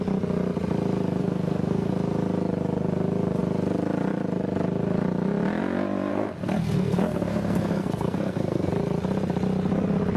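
Dirt bike engine running hard under steady throttle, heard close up from on board. Its pitch climbs a little, the throttle is shut off briefly about two-thirds of the way through, and then it is opened again.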